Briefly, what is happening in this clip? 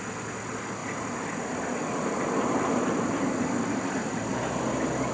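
Chinese-built JS-class 2-8-2 steam locomotive working toward the listener.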